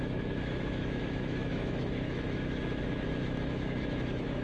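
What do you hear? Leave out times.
Quad bike (ATV) engine running steadily at an even cruising pace on a dirt track.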